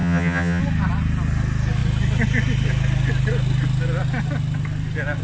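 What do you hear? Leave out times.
Several people chatting among a walking group, over a steady low engine hum from a nearby vehicle.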